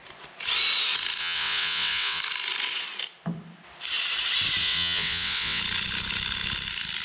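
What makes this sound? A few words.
drill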